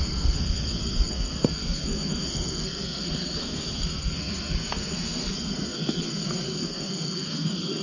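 A steady, high-pitched chorus of insects, with a low rumble on the microphone and a few faint clicks.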